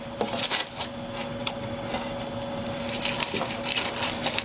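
Scattered light clicks and rustles of a twisted limit-switch cable being pushed by hand through a cable duct and against the plywood frame of a 3D printer, over a faint steady hum.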